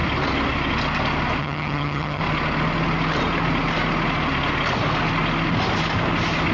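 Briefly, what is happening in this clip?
Garbage truck engines running and revving.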